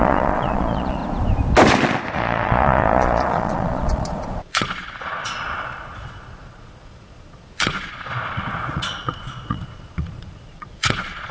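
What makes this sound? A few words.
rifle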